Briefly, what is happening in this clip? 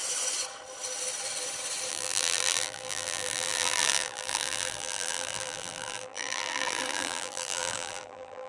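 Gouge cutting into jackfruit wood spinning on a wood lathe: a continuous scraping, shaving sound as curls of wood peel off.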